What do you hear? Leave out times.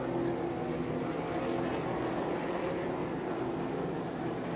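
Super late model race cars' V8 engines running on the oval, several engines at once making a steady, layered drone.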